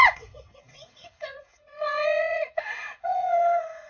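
A voice: a loud excited exclamation falling in pitch, then two long, high-pitched, drawn-out vocal cries, about two seconds and three and a half seconds in.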